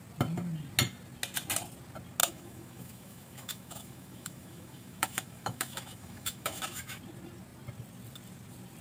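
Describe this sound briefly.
Metal kitchen tongs clicking as they open and close and tapping against a ceramic plate and a glass baking dish while potato slices are picked up and laid down. Light, scattered clicks, bunched in two spells.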